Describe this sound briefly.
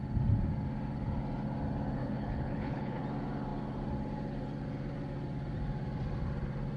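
Two EMD SD70ACe/BB diesel-electric locomotives approaching at the head of a freight train: a steady engine drone that grows gradually louder.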